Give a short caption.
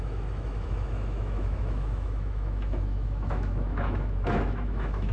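Kobelco excavator's diesel engine running steadily, with a few sharp cracks and knocks as its bucket and thumb grab and break branches and brush.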